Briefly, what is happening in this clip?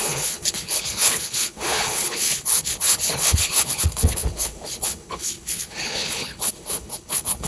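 Red colored pencil scratching across toned sketchbook paper in quick, repeated shading strokes.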